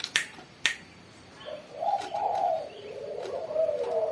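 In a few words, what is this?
dove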